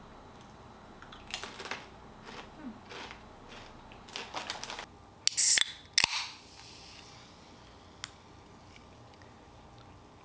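Ring-pull on an aluminium energy-drink can opened about five and a half seconds in: a sharp crack and a second pop, then a short hiss of escaping carbonation that fades. Before it come a few scattered short crackles and clicks.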